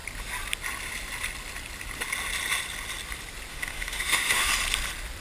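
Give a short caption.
Water sloshing and splashing at the side of a kayak in short irregular bursts while a hooked striped bass is fought.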